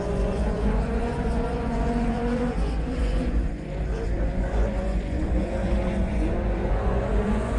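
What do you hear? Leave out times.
A Honda Civic EG hatchback dirt-track race car's four-cylinder engine running hard under racing. Its revs repeatedly climb and fall.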